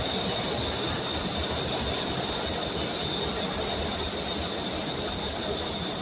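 Rapid-transit train crossing a river bridge: a steady rumble of wheels on the rails with a thin, high wheel squeal held over it.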